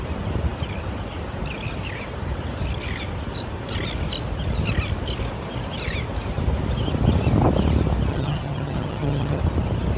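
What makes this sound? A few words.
seabirds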